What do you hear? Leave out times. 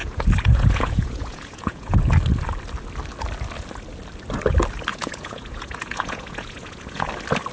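Hands digging through thick wet mud, with irregular wet squelches, splats and slops as handfuls are worked and moved, and a few dull thumps.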